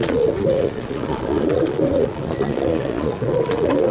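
Domestic pigeons cooing, several wavering calls overlapping, with a single sharp click near the end.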